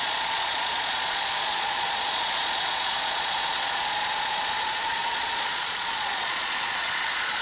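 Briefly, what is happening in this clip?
Portland 14-inch electric chainsaw running loud with its motor and chain whining while it cuts down through a log.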